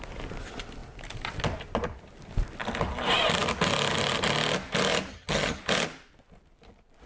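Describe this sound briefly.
Compact cordless driver driving a Torx T30 screw into the door carrier: a few clicks of handling.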